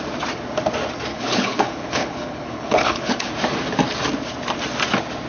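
Scattered light taps and clicks of paper and small craft tools being handled on a tabletop, at irregular intervals, with a sharper knock about two and a half seconds in.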